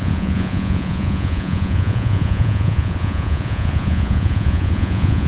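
Slow, congested road traffic: cars and pickup trucks idling and creeping along in a queue, a steady low engine rumble.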